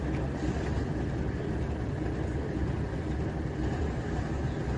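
Heritage diesel locomotive engine running steadily.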